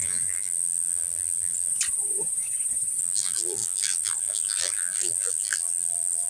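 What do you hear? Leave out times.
A steady, high-pitched chorus of insects in the surrounding vegetation, unbroken throughout.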